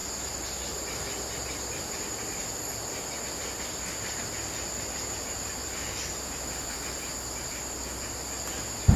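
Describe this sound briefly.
Steady insect chorus, a shrill high drone with no break.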